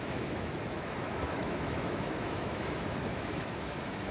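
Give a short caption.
Ocean surf.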